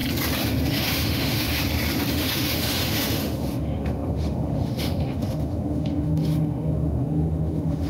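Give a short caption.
Close-up eating sounds: chewing and a plastic fork scraping in a plastic takeout tray.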